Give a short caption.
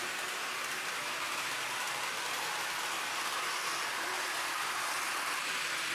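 Several Hornby OO-gauge model trains running together round a layout: a steady whirr of small electric motors and wheels rolling on the track, with a few sharp clicks.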